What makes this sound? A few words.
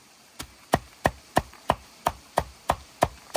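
chopping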